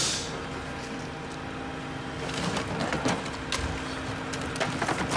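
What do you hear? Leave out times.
Split rear-loader garbage truck's engine idling while recyclables are tipped by hand into the hopper.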